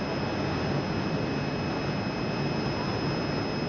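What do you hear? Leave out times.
An 800 kW induction heating machine and automatic forging furnace running: a steady high-pitched whine over loud, even machine noise and a low hum.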